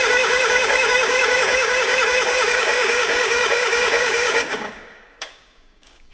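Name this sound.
engine starter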